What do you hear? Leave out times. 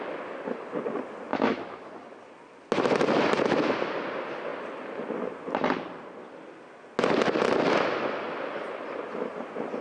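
Fireworks.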